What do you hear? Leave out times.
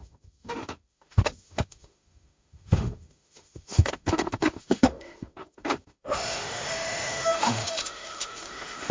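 Split firewood knocking and clattering as pieces are tossed off a truck onto a pile, in repeated sharp knocks.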